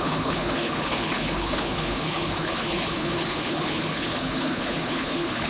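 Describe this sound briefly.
Santiago Metro Line 2 train sound: a steady hum and rumble with a few faint steady tones.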